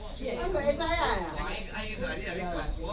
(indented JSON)
{
  "title": "北寮村, Huxi Township - A group of elderly tourists",
  "date": "2014-10-21 15:14:00",
  "description": "A group of elderly tourists",
  "latitude": "23.60",
  "longitude": "119.67",
  "altitude": "7",
  "timezone": "Asia/Taipei"
}